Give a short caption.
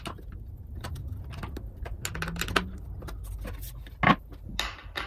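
Scattered light clicks, taps and knocks of small metal hardware and walnut pieces being handled on a workbench.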